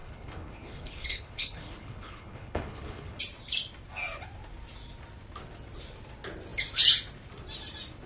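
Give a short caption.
Caged parakeets giving short, harsh, high-pitched screeches in scattered bursts, about ten in all, with wing flapping in the cage.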